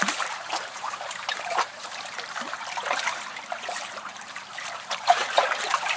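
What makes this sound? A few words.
water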